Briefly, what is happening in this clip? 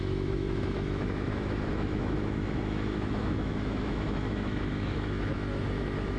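Motorcycle engine running under way, its pitch sliding down and back up with the throttle, over a continuous rush of road and wind noise.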